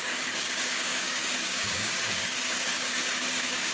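Milling machine running with its end mill cutting into a steel bar to make a fish plate: a steady loud hiss with a low hum underneath.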